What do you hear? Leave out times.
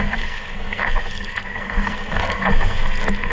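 Kayak moving through choppy, wind-driven water: waves splashing and slapping against the hull, with irregular sharp knocks and surges of splashing.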